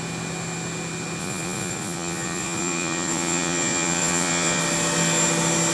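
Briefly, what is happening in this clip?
Haas VF-1B vertical machining center's gear-head spindle running with no cut.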